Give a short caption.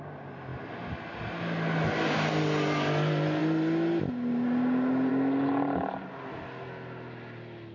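Porsche 911 Carrera 4S's twin-turbocharged flat-six accelerating and slowing on a race track, its note rising and falling through the gears.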